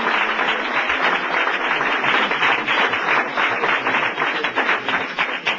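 Crowd applauding: dense clapping that thins to scattered separate claps near the end.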